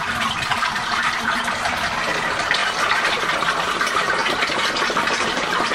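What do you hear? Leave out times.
Toilet flushing.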